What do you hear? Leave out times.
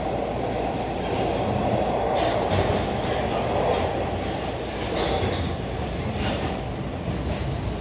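Bombardier T1 subway train running through a tunnel, heard from inside the car.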